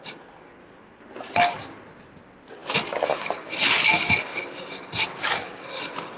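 Handling noise in a small room: a single sharp knock about one and a half seconds in, then a few seconds of scraping and rustling.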